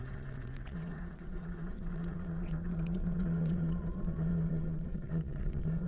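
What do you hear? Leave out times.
Underwater sound picked up through a GoPro's housing as a basket-fishing rig is hauled toward the surface.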